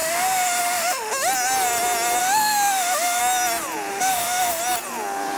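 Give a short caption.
Riwall RPB 517 petrol brushcutter's two-stroke engine running at high revs while cutting dense weeds, its pitch wavering as the load changes.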